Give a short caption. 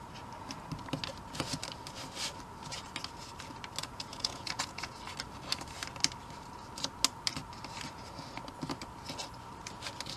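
Origami paper being folded and creased by hand: faint crinkling and rustling, with scattered sharp clicks and taps as fingers press the creases flat.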